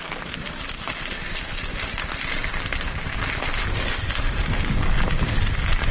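Mountain bike tyres rolling and crunching over a gravel trail, with many scattered clicks and rattles. A low wind rumble on the microphone grows louder from about halfway as the bike picks up speed.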